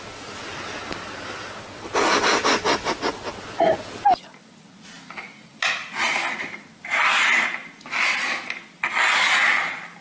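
A quick burst of rustling and sharp clicks ending in two short squeaky notes, then about five scraping rubs of a small object pushed back and forth by hand across a wooden tabletop.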